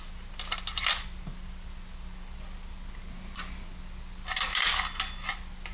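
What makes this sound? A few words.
rifle bolt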